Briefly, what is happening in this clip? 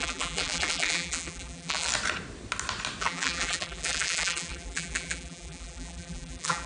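Small spatula scraping and digging pressed eyeshadow out of a palette's pans.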